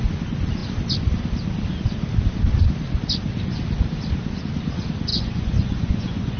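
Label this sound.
bird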